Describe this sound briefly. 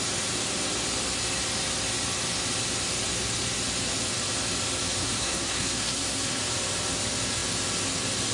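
OKK HM1250S horizontal machining center running under power: a steady hiss with a low hum and a few faint steady tones underneath.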